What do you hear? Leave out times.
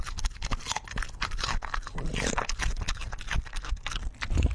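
Border Collie eating raw chicken and frozen treats: steady chewing, biting and crunching.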